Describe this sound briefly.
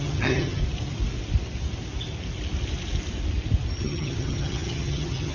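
Steady low wind rumble on the microphone, broken by about a dozen scattered short sharp sounds of a person moving through a karate kata: stepping, stamping and turning on a hard tiled floor.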